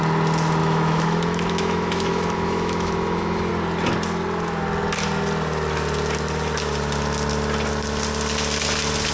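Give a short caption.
Old P&H excavator's Detroit Diesel engine running hard under hydraulic load, its pitch dipping and recovering again and again as the boom pushes against a tree.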